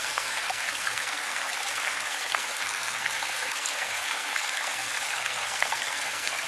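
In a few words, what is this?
waterfall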